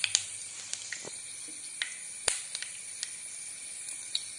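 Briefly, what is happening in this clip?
Mustard seeds in hot sunflower oil in a frying pan, sizzling and crackling.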